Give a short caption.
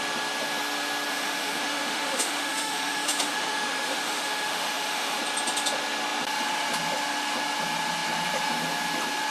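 A machine running steadily, a hum of several held tones that shifts pitch a few times, with a few light clicks over it.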